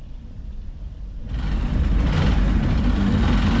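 Single-cylinder engine of a Hero XPulse 200 dirt bike running with a low rumble, then getting louder about one and a half seconds in as the rider opens the throttle on the dirt track, with a rush of noise over the engine.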